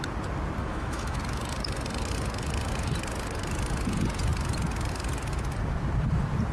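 Spinning reel being cranked to retrieve a small spoon lure, a fine rapid clicking that starts about half a second in and stops near the end, over a steady low rumble.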